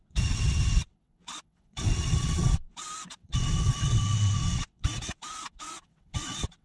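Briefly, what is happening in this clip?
A few light clicks and taps.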